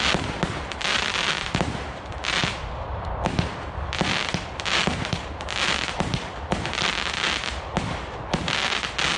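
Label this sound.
firework cake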